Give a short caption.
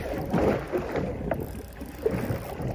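Choppy water slapping irregularly against the hull of a small drifting boat, with wind buffeting the microphone.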